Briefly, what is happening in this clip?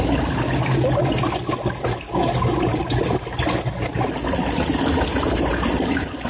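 Backyard pond waterfall: water spilling steadily down a rock cascade and splashing into the pond, heard as an even rushing, recorded through a phone's microphone.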